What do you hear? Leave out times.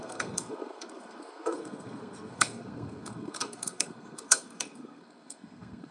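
SMC DC42 ceiling fan running with a faint whir.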